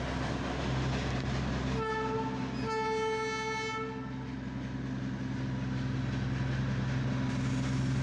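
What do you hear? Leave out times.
Darjeeling Himalayan Railway diesel locomotive sounding its horn: one long blast.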